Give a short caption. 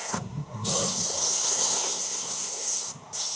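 Dual-action airbrush spraying paint: a steady hiss of air in several passes, cut by brief pauses each time the trigger is let off.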